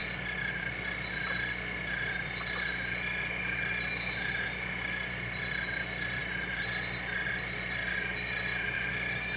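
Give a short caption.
Steady chorus of night-calling animals, a high-pitched band with a slight pulsing, over a low steady hum. No boom from the explosion is heard.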